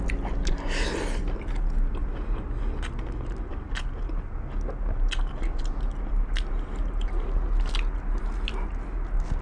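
A person chewing boiled pork rib meat close to a clip-on microphone: wet, sticky mouth clicks throughout, with a brief louder hiss about a second in.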